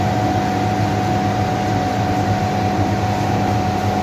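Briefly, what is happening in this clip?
A steady, unchanging hum and hiss with a constant high tone running through it, like a fan or electrical noise; no commentary, crowd or bat-on-ball sounds are heard.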